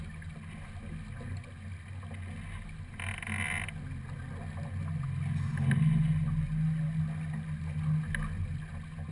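A small racing keelboat under sail: steady low rumble of water along the hull and wind on the microphone. About three seconds in there is a short hiss, and a couple of light clicks come later.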